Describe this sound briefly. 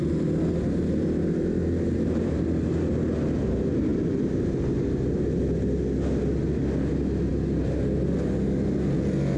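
Ducati Hypermotard's L-twin engine under way, revving up and falling back again and again through the gears.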